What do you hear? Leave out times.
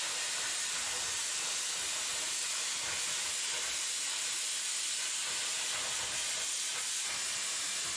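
Plasma cutter cutting sheet steel.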